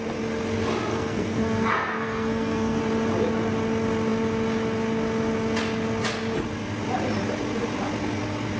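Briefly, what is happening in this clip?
Injection moulding machine running: a steady machine hum with a few short hisses.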